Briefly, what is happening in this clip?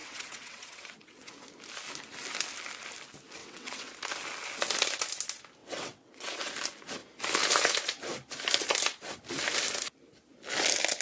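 Foam-bead slime (floam) pressed and squeezed by fingers and hand, its tiny polystyrene beads crackling and crunching in bursts with each press.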